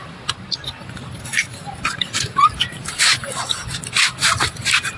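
Baby macaque chewing a piece of green food close up: a string of irregular, crisp crunches and clicks, coming thicker and louder in the second half.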